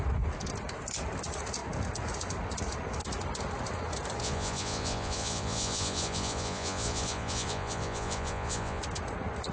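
Scattered small clicks and crackles of a roasted chestnut's shell being picked off by hand, over a low steady rumble.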